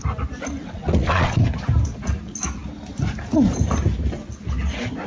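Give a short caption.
A German Shepherd and a black puppy playing together: irregular scuffling and movement.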